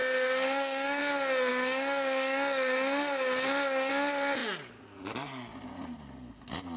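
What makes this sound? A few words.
car engine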